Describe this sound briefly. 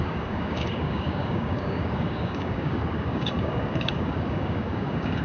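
Steady outdoor background noise, fairly low, with a faint high steady tone and a few faint ticks.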